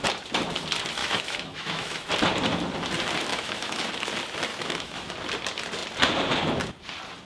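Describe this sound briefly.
Potting soil pouring and sliding out of a plastic bag into a ceramic pot.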